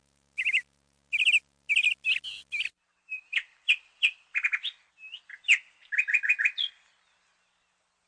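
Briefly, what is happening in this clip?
Small songbird chirps and trills from several recordings joined one after another.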